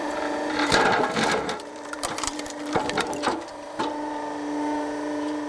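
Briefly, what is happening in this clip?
Posch SplitMaster 9-tonne horizontal log splitter running with a steady hum while it splits a log.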